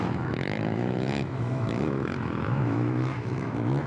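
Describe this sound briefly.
Several motocross race bikes on a dirt track, their engines revving up and dropping back again and again as the riders accelerate out of corners and over jumps.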